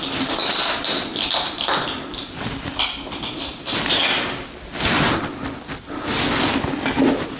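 Footsteps scuffing and crunching irregularly over grit and debris on a bare concrete floor, with a sharp knock right at the start.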